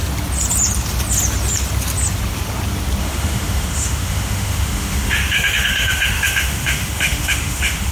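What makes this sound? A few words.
animal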